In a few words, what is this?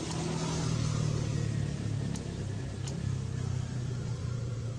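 engine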